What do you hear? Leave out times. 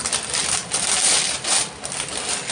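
Plastic snack packets rustling and crinkling as they are handled and hung up.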